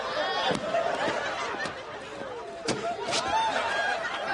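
Sitcom studio audience laughing, many voices at once, with a couple of sharp knocks from the on-screen slapstick.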